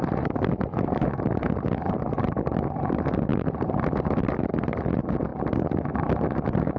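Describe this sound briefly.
Steady wind buffeting and road rumble on a bike-mounted camera's microphone as a road bike climbs.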